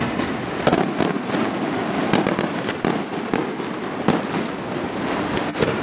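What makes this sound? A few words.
fireworks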